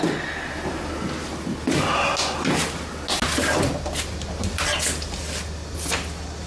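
A wooden interior door being handled: a run of irregular sharp knocks and latch clicks as it is tried and pulled open.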